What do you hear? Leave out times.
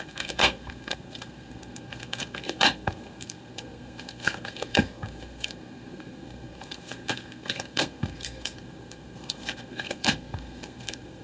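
Trading cards being handled.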